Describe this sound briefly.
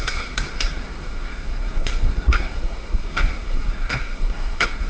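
Irregular sharp pops of paintball shots, sometimes two or three in quick succession, over a steady low rumble.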